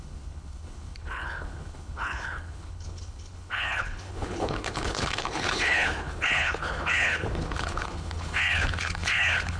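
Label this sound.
crow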